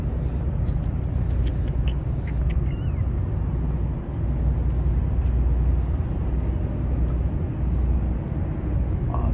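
Wind buffeting a handheld phone's microphone outdoors, a steady low rumble, with faint scattered ticks from walking on a concrete sidewalk.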